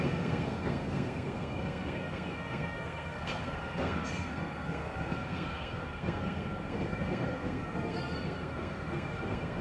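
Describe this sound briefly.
Freight train rolling past: steady rumble of wheels on rail.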